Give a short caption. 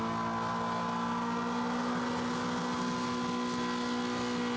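Pickup truck engine held at high revs at full throttle while pulling a weight-transfer sled, its note steady and straining.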